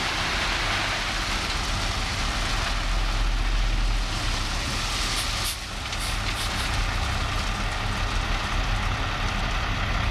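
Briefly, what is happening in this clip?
Dump truck's diesel engine running as its raised bed empties a load of gravel and earth, the material pouring out in a steady rushing rumble.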